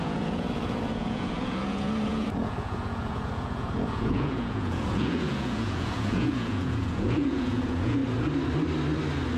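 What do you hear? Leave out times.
Enduro motorcycle engine running hard on the trail, its revs rising and falling again and again as the throttle is opened and closed.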